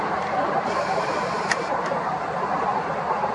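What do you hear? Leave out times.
Steady outdoor city background hum, like distant traffic, with a few short, faint higher-pitched whirs and a couple of small clicks.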